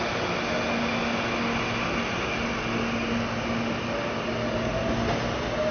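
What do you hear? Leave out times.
CPTM Series 8000 CAF electric multiple unit at a station platform: a steady electric hum with a noisy rumble.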